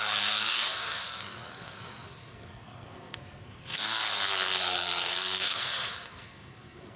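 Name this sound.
rotary tool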